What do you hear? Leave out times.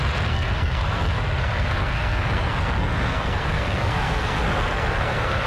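Boeing 737's CFM56 turbofan engines at take-off power during the take-off roll and lift-off: a loud, steady jet roar.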